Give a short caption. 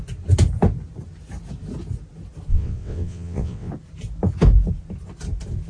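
Handling noise as an electrical cable is worked by hand through drilled holes and around a corner in wooden wall studs: irregular scraping and rubbing with scattered knocks.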